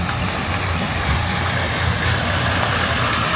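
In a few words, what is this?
ambient noise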